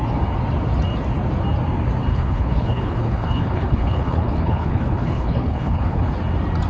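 Steady low rumble with a faint, high reversing alarm beeping about twice a second.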